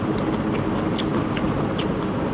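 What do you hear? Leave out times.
Close-miked eating: chewing, with small wet mouth clicks and the squish of rice and curry being mixed by hand on a plate, over a steady background hiss.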